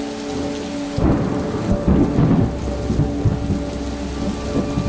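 Thunderstorm: rain falling, with a heavy rumble of thunder breaking in about a second in and rolling on in uneven swells.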